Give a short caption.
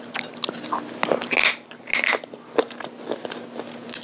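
Close-up crunching and chewing of hard white clay chunks dipped in multani mitti paste: irregular sharp cracks of biting and grinding, with a few louder bites.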